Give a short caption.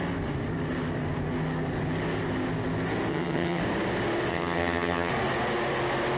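Dirt-track SportMod race car's V8 engine, heard from inside the cockpit, pulling hard on the throttle.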